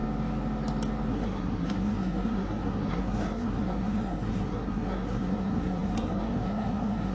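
Computer mouse clicking a few times, faint and scattered, over a steady low electrical hum.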